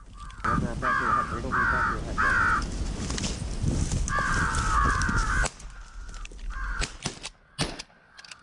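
Crows cawing: three short caws a little over half a second in, then a longer run of caws around five seconds. There is a single sharp crack about seven and a half seconds in.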